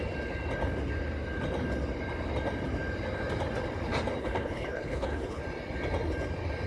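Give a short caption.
A Pacific National freight train of double-stacked container wagons rolling past at speed, with a steady low rumble and wheels clacking over the rail joints.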